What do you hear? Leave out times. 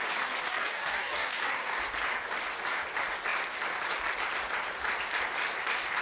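Audience applauding steadily, a dense even clapping.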